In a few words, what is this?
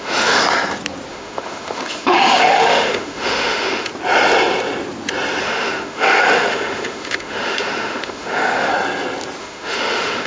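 breathing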